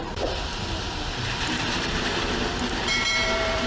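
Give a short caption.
Concrete mixer truck running: a steady rumble of diesel engine and machinery.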